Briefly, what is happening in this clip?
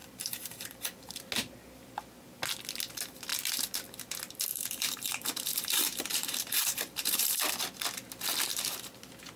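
Trading cards and their plastic packaging being handled and torn open, crinkling.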